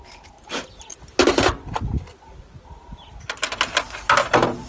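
Metal clinks and rattles as a battery terminal clamp and hand tools are handled: one loud clank about a second in, then a quick run of jangling clicks between about three and four seconds in.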